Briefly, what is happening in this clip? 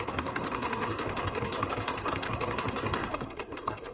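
Bernina 1230 sewing machine (Riccar RCM 1230 badge) stitching a decorative pattern, with the rapid rattle of the needle mechanism. It sews in several runs.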